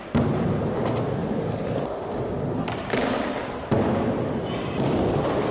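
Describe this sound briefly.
Skateboard wheels rolling on smooth park ramps, with about five sharp cracks and thuds as the board pops and lands.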